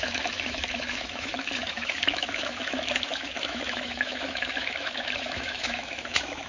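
Small spout of spring water trickling steadily, with a few light clicks near the end.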